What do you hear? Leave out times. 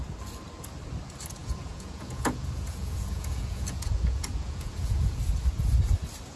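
Hand screwdriver slowly working a screw on a car's front end, giving scattered light metallic clicks and ticks.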